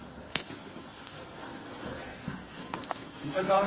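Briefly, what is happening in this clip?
A horse's hoofbeats on the sand footing of an indoor arena.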